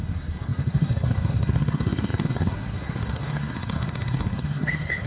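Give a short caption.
Busy road traffic: engines running and vehicles passing.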